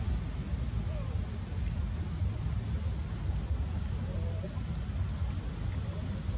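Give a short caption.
Outdoor ambience: a steady, high-pitched insect drone over a low rumble, with a few faint short calls in the distance.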